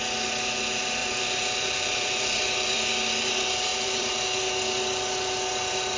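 Mini milling machine running steadily, its fly cutter cutting a bevel chamfer in a metal part with a constant motor whine and a hiss. The spindle is run at low speed because the fly cutter is off balance.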